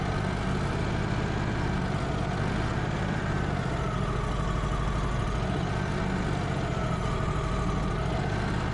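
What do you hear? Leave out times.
Wood-Mizer LT35 Hydraulic sawmill's engine running steadily while its hydraulic loader lifts a log onto the mill bed.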